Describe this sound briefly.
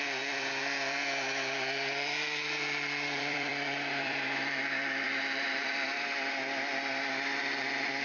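Stihl chainsaw on a chainsaw mill ripping lengthwise through an ash log, held at steady full throttle under load. Its pitch sags briefly a few times during the cut.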